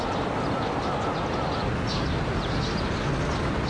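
Outdoor ambience: small birds chirping in short, repeated high calls over a steady background noise.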